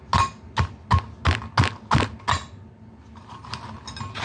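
Butter knife jabbing down through crushed cookies against the bottom of a dish: eight sharp clicks with a short ring, about three a second, then softer scraping and rustling near the end.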